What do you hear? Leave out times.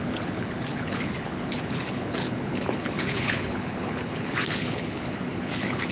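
Steady trickling, running water, with scattered small splashes and taps.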